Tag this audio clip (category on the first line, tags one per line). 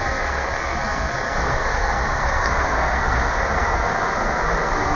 Soundscapes > Nature
meadow
alice-holt-forest
natural-soundscape
nature
field-recording
raspberry-pi
soundscape
phenological-recording